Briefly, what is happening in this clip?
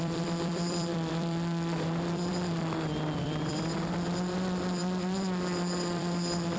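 Brushless Sunny Sky 2216 motors and propellers of a small quadcopter humming loudly as it flies, heard from its onboard camera, with the pitch shifting up and down as the throttle changes. Two close hums run side by side, from motors turning at slightly different speeds.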